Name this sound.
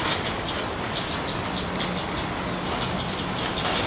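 bird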